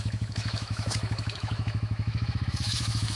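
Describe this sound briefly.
Bajaj Pulsar N160's single-cylinder engine running at low revs with an even putter as the bike rolls down a rutted dirt track, the tyres crunching over dirt and stones.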